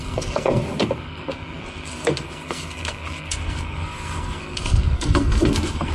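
Handling noise from a fly rod and reel on a boat: scattered clicks and knocks, with a low rumble on the microphone over the second half.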